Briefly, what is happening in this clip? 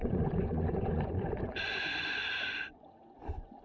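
A scuba diver breathing underwater through a demand regulator.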